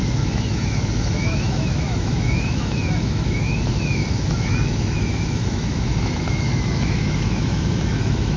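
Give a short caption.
Fire apparatus diesel engines running steadily, a constant low rumble.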